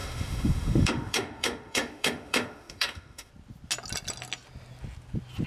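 Hammer striking metal to drive the strut's lower mounting bolt through the lower control arm: a quick run of about six ringing strikes, about three a second, then a few lighter taps about a second later.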